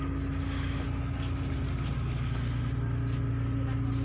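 The ferry's engines drone steadily with a low hum, growing a little stronger about three seconds in.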